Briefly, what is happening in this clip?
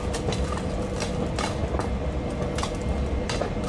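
Gravel stones clicking and knocking against each other as gloved hands move them over a plastic sheet.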